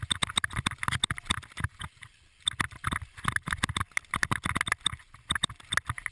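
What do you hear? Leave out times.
Mountain bike clattering and rattling as it is ridden fast over a rough dirt forest trail, with tyres on dirt and roots and a low rumble of wind on the camera microphone.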